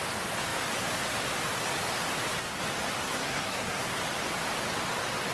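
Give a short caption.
Steady rush of water pouring from a concrete drain outlet into a ditch, an even hiss at a constant level throughout.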